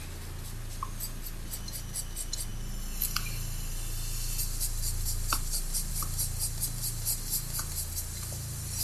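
Pencil scratching on sketchbook paper in a quick, even run of short shading strokes, about four a second, faint. The strokes start about a second in and thin out near the end.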